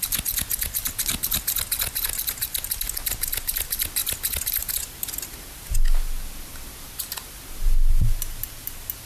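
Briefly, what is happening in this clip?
Two pairs of scissors, steel barber shears and a white-handled pair, snipping rapidly and continuously close to a microphone.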